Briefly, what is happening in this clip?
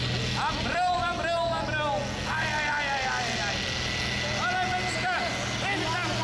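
Ford TW-20 tractor's turbocharged six-cylinder diesel engine running steadily under heavy load as it pulls a sled down the track.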